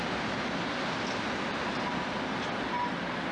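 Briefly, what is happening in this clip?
Steady jet engine noise from an ANA Boeing 777-300 climbing out after takeoff, a broad rumble with a faint steady whine over it.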